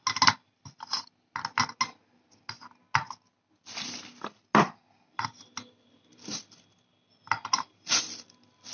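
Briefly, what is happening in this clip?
Hard white sticks being dropped one by one into a terracotta clay cup. They make a series of short clinks and scrapes against the clay and against each other.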